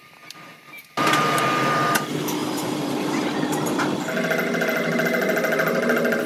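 Workshop machinery running, the sound changing every couple of seconds: a sudden loud start with a steady high whine about a second in, then a rougher machining sound, then from about halfway a steady mechanical run with a fast rhythmic clatter and a hum.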